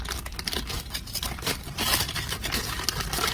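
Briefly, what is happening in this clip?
Clear plastic packaging bags crinkling and rustling as toy vehicles are handled and unwrapped, with a few sharp knocks.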